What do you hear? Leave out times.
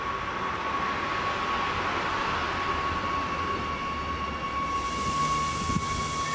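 Adelaide Metro 4000 Series Bombardier electric multiple-unit train coming into the station, its running rumble building steadily.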